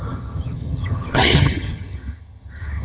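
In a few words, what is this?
shotgun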